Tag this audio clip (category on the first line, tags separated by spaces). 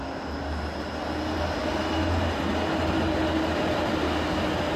Soundscapes > Urban
tram vehicle